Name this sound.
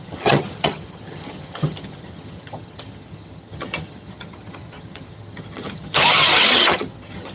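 cordless drill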